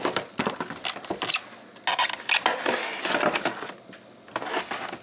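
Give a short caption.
Cardboard box and clear plastic display case of a die-cast model being handled and pulled apart.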